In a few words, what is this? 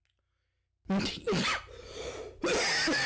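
cough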